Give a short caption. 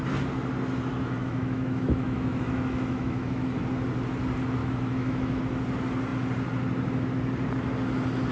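An engine idling steadily, a low even hum.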